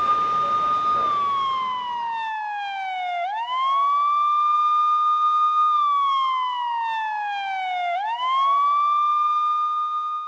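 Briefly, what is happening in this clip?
Emergency siren wailing.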